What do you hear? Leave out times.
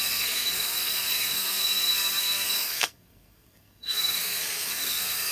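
Cordless drill reaming out holes in a wooden block, running in four bursts with a steady high whine.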